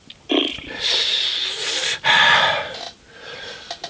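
A man breathing hard and sniffing in two long, noisy breaths, the second louder, from the burn of very hot sauce he has just eaten.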